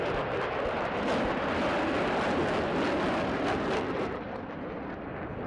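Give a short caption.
Loud jet noise from F-16 fighter jets flying past overhead.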